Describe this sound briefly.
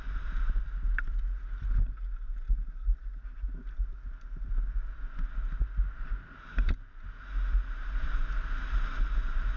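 Downhill mountain bike (Giant Glory) riding fast down a dirt trail, heard from a helmet-mounted GoPro Hero 3 Black: heavy wind buffeting on the microphone and tyres on dirt and gravel, with frequent knocks and rattles from the bike over bumps.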